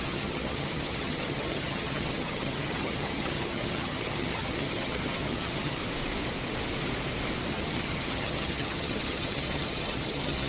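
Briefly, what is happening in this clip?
Small creek waterfall: water rushing and splashing steadily over rock ledges.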